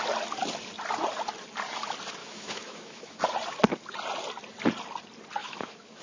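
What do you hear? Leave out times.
Water splashing and trickling in irregular spurts as a dense mass of small fish flicks and churns at the surface inside a net.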